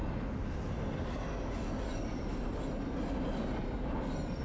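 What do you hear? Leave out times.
Double-stack intermodal freight train passing at close range: continuous rumble of the cars' wheels rolling over the rails.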